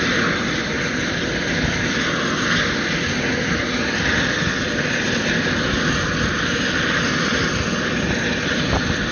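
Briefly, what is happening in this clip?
Eurocopter EC130 helicopter running on the ground.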